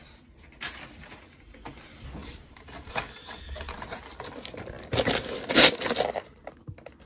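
Pokémon card box in clear plastic blister packaging being handled: small clicks and taps of plastic, then a louder rustle of plastic from about four and a half to five and a half seconds in as the box is lifted.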